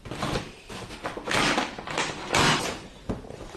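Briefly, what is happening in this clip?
Brown paper mailer bag being torn open and crumpled by hand, with crackling rustles.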